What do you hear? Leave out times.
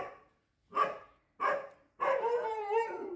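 Chippiparai sighthound barking at monkeys in the trees: five sharp barks.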